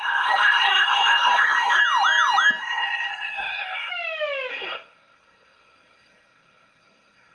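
Weather alert radio sounding its alarm tone over its speaker: a steady tone with a quick warbling sweep about three times a second for nearly three seconds, then the steady tone alone, which slides down in pitch and cuts off about five seconds in, leaving faint hiss.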